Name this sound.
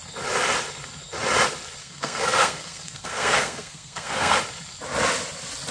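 broom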